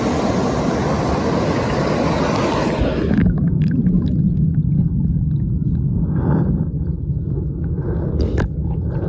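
Mountain stream rapids rushing white over granite boulders, a full hiss of fast water. About three and a half seconds in, the sound is heard from under the water: the hiss drops away to a muffled low rumble with scattered faint clicks.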